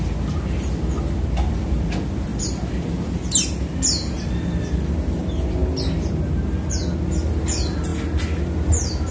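Scarlet-headed flowerpecker (cabe jawa) giving short, high, sharp downslurred call notes, about eight of them at irregular intervals, the loudest a pair near three and a half seconds in.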